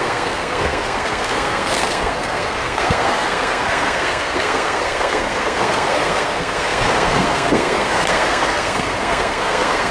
waves, wind, some bird sounds. warm winter day.
recorded with H2n, 2CH, handheld
Svealand, Sverige, 19 January 2020